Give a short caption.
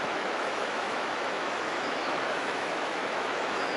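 Fast-flowing river water rushing steadily over rocks.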